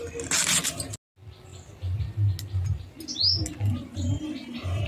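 One crisp, rasping slice of cabbage shredded against a curved hand-held blade, cut off sharply about a second in. After that a bird chirps a few times, one rising chirp in the middle standing out, over faint low bumps.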